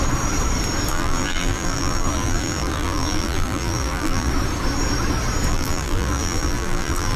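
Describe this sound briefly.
Insects chirping in the undergrowth: a steady, rapid high-pitched pulsing, with a few faint sharp clicks over it.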